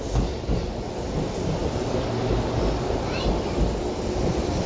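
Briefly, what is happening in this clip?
A JR E233-2000 series electric commuter train pulls into the platform.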